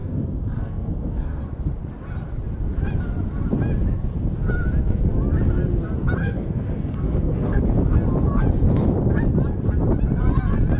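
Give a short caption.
A flock of waterfowl calling at the pond's edge, many short overlapping calls at once, as they gather to be fed bread. A constant low rumble runs underneath.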